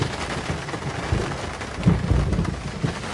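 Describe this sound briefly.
Steady rain with rolling thunder.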